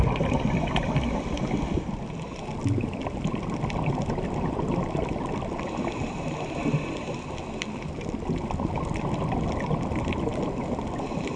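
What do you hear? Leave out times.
Underwater noise through a dive camera's housing.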